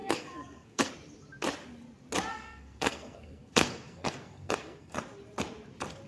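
Marching footsteps of a school flag escort: hard-soled shoes striking concrete in step, about one and a half firm stamps a second, with faint murmuring voices between them.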